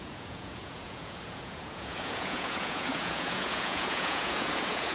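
Small mountain stream tumbling over rocks, a steady rush of water that comes in abruptly about two seconds in, after a fainter hiss.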